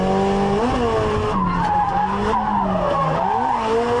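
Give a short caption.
Drift car's engine heard from inside the cabin while drifting in a low gear.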